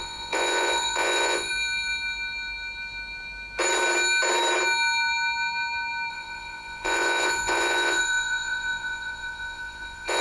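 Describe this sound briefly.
Telephone bell ringing in the British double-ring pattern.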